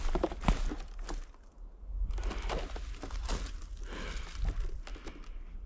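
Rustling and crackling of dry forest litter, leaves and twigs, in irregular bursts with sharp snaps and a short pause about two seconds in.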